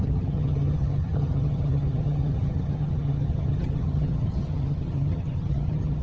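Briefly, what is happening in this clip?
Semi truck driving on the highway: a steady low rumble of engine and road noise.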